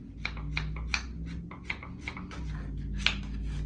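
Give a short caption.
A clay scraping tool rasping over the wet, coil-built wall of a clay cup in quick, repeated short strokes.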